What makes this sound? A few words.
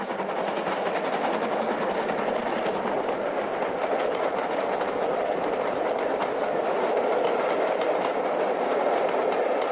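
steam locomotive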